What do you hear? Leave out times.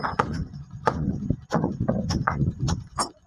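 Claw hammer driving nails into the wooden planking and frames of a boat hull, quick repeated blows in runs with short pauses between them.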